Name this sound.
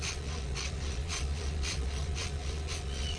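breathing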